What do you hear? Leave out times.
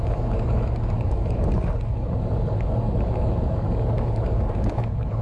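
Steady low rumble of wind buffeting a bike-mounted action camera's microphone, mixed with road and tyre noise from a road bicycle riding along.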